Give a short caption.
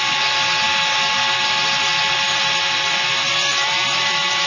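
CNC router spindle milling 19 mm MDF, a steady high whine over the hiss of the bit cutting, with a few brief dips in pitch.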